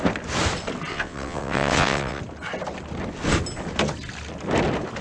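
Wind buffeting the microphone and water rushing past the hulls of a Viper F16 racing catamaran under sail, surging irregularly, with scattered knocks and thuds from the boat and rig.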